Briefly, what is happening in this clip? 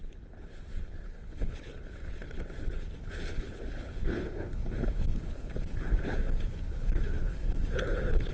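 Wind buffeting the microphone in a heavy low rumble, with rustling and crunching of dry grass and leaves as someone moves through it; the rustling swells louder several times.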